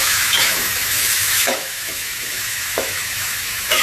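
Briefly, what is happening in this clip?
Pork rib pieces sizzling in hot oil with pounded aromatics in a wok.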